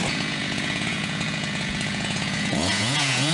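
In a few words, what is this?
chainsaw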